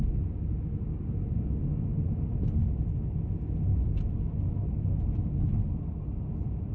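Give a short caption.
Car cabin noise while driving: a steady low rumble of tyres and engine heard from inside the car, with a few brief thumps.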